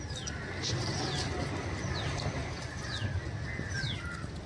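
Birds calling: a series of short, high whistles, each sliding downward in pitch, repeated about once a second.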